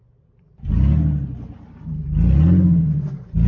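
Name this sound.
car engine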